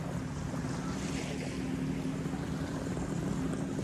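A steady low engine drone, with the wash of small waves and wind.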